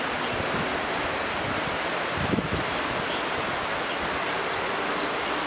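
Fast-flowing river rushing over shallow rapids, a steady rushing noise, with a brief low buffet of wind on the microphone about two seconds in.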